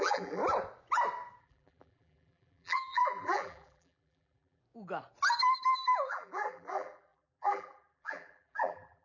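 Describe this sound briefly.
German Shepherd dog barking in repeated bursts in reaction to the word "ooga".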